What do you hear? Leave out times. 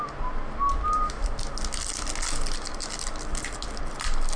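Trading card pack wrapper being torn open and peeled back by hand, crinkling and tearing in a series of short rustles.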